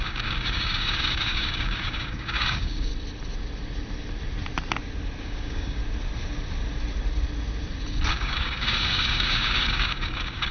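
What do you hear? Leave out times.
Bass boat's outboard motor running steadily at speed, about 26 mph, with wind rushing over the microphone and water noise from the hull. The wind noise swells and fades.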